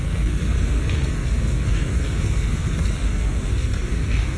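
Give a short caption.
Rain falling steadily, an even hiss with a low rumble beneath it.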